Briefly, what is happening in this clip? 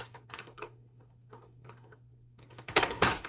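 Irregular plastic clicks, snaps and knocks from a Canon Pixma MG6220 printer's plastic housing being pried and unclipped with a screwdriver and handled, with a few louder knocks among them, over a steady low hum.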